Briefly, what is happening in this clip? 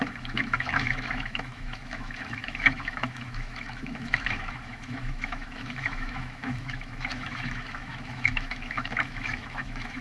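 K1 racing kayak under way: paddle blades dipping and splashing stroke after stroke, with water rushing along the hull, over a steady low rumble.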